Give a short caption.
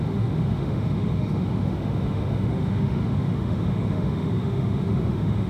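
Steady cabin drone of an Embraer E175LR climbing after takeoff, from its two GE CF34-8E turbofan engines, heard inside the cabin over the wing. A faint high whine sits above the low drone.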